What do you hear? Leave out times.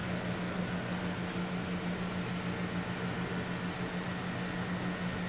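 Steady low mechanical hum over a constant hiss.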